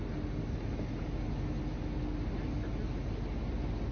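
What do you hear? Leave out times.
Steady city street traffic: vehicle engines running and idling, with a low rumble and a faint steady hum.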